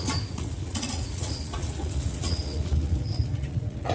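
Metal spatulas clicking and scraping against a flat iron pan as bột chiên (rice-flour cake cubes) fries, with a light sizzle. The clicks are irregular, over a steady low rumble.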